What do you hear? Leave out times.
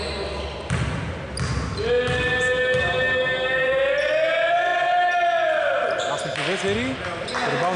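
Basketball bouncing on a hardwood court, with short high sneaker squeaks, in a large echoing hall.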